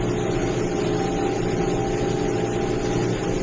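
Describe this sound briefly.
New Holland TD90 tractor's diesel engine running steadily under load, heard from inside the cab while pulling a cotton planter.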